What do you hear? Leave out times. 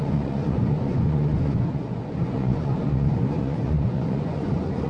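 Inside-cabin noise of a Volkswagen Jetta 1.4 TSI's turbocharged four-cylinder engine at speed: a steady, loud blend of engine drone at around 5,000 rpm, tyre and wind noise at roughly 200–220 km/h in sixth gear.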